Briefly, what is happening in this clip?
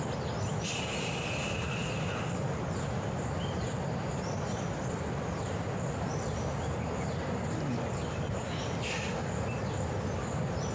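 Insects chirping in a steady, regularly pulsing high note over a constant background hiss of outdoor ambience.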